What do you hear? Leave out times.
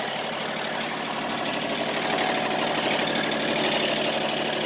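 Wood-Mizer LT50 Wide sawmill engine running steadily, just started cold on a frosty morning. It is run to warm the mill and thaw its frozen lines.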